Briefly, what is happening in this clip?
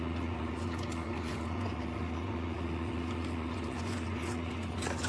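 A steady low hum made of a few fixed low tones.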